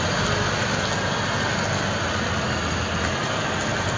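Mercedes-Benz Sprinter's OM642 3.0 V6 turbodiesel running steadily at low speed as the van drives slowly off, over a steady haze of background noise.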